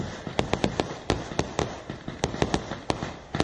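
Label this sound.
fireworks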